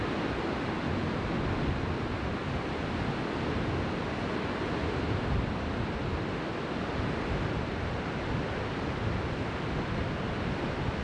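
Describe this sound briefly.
Ocean surf with wind blowing on the microphone: a steady rushing with a gusty low rumble underneath.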